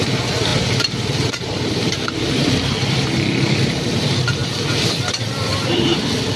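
Meat sizzling as it fries in a steel karahi, stirred with a metal ladle, over a steady low rumble.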